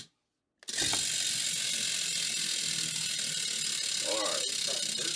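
Large pegged prize wheel spun hard about half a second in, its pegs clattering in a fast, steady ratcheting as it whirls at full speed.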